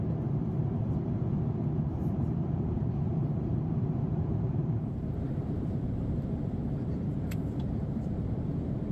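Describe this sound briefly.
Steady low rumble of a four-engine Airbus A340-300 heard from inside the passenger cabin: engine and airflow noise.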